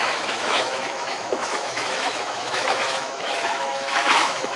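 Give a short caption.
Dry leaf litter crackling and rustling as long-tailed macaques move and pick at things in it, with short high chirps now and then.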